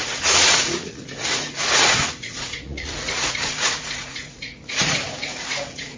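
Rustling and crinkling of a plastic bag being handled, in a string of short noisy bursts, the loudest near the start.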